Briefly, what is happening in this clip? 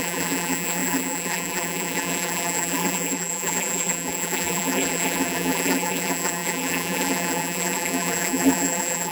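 KingTech K80E model jet turbine running steadily: a continuous rushing noise with a thin, steady high whine on top.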